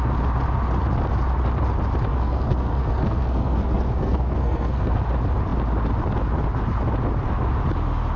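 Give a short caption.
Westfield sports car's exhaust on the move, heavily buffeted by wind noise on the microphone.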